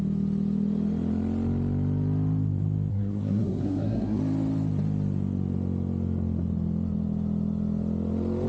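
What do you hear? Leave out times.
Aprilia RS660's 659 cc parallel-twin engine through a low-mounted Mivv Delta Race exhaust, pulling through the gears on a ride.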